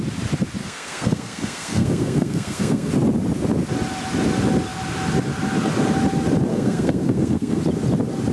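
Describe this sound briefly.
Steady hiss of running water with a few soft knocks.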